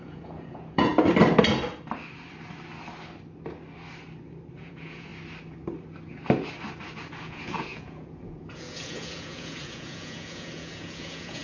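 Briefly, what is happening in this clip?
Dishes being washed by hand in a kitchen sink: plastic plates clatter and knock against the sink.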